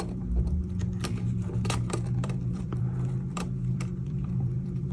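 Light, irregular clicks and taps of small plastic parts as an odometer wheel assembly is worked into a gauge cluster and its gear is lined up, over a steady low hum.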